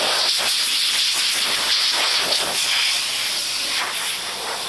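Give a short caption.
Air Shine Pro compressed-air wash gun with its red medium-pressure tip blasting a loud, steady hiss of air over the wet mini bike to blow it dry.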